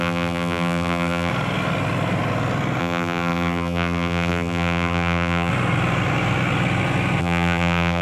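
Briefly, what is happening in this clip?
Two three-cylinder diesel tractors, a Mahindra 265 DI and a Sonalika DI 35, running hard under load as they pull against each other on a chain in a tug-of-war; a loud, steady engine drone, with people's voices shouting over it.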